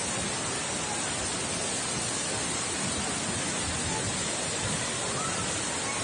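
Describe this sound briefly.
Waterfall plunging onto the rocks at its foot: a steady, loud rush of falling water.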